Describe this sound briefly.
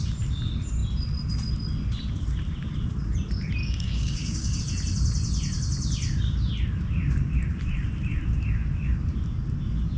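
Wild songbirds singing.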